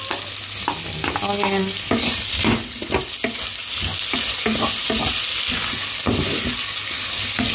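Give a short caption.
Bacon and chopped onion sizzling in a frying pan, with a utensil clicking and scraping against the pan as they are stirred.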